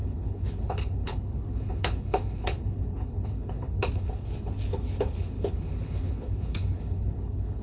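Scattered light clicks and taps as gloved hands handle a projector's plastic case, about a dozen over the stretch with a sharper one near the end, over a steady low hum.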